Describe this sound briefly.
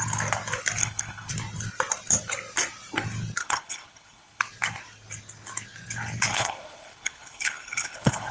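Plastic action-figure joints and panels clicking and snapping as a Transformers Siege Sideswipe figure is folded by hand from car into robot mode: irregular, sharp little clicks, with short pauses between bursts of handling.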